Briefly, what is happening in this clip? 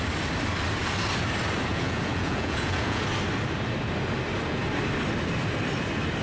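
Double-stack intermodal container cars of a Norfolk Southern freight train rolling past.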